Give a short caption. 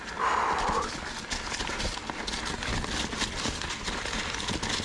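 Ibis Ripmo full-suspension mountain bike rattling over rocks: a dense, irregular clatter of knocks from the tyres, frame and drivetrain, over a low rumble.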